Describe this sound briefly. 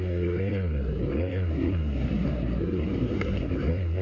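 Yamaha four-stroke snowmobile engine heard from on board, running under changing throttle: its pitch climbs as it speeds up and sinks as it eases off, again and again.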